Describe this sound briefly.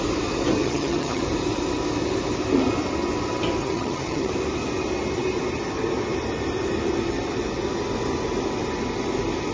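Steady machine hum from a Polar 115 ED paper guillotine and its Knorr automatic down-loader running, with a faint steady tone over it. A few short clicks sound.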